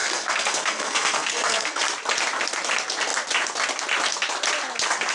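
A small audience applauding, with individual hand claps standing out in the dense clapping.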